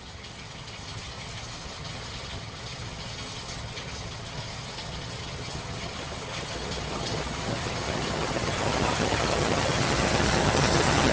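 Rain falling: a steady hiss with scattered drop ticks that grows steadily louder as it builds into a downpour.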